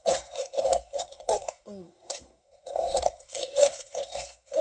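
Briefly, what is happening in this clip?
Kitchen knife cutting and scraping inside the cavity of a raw whole turkey, working to free a small plastic device lodged there.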